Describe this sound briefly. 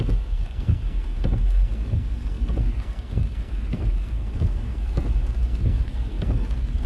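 Heavy rain hitting a car's roof and windscreen, heard from inside the cabin as a dense, continuous patter of drops over a steady low rumble.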